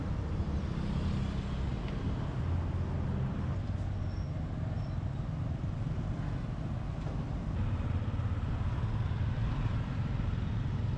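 Road traffic of motorbikes and cars on a city street, heard from a moving bicycle, with a steady low rumble.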